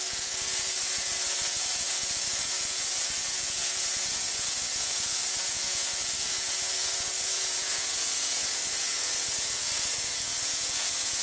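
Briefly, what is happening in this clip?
Rotary-spark-gap Tesla coil firing continuously, its arcs from the stacked toroids making a loud, steady sizzling buzz with an even hum beneath.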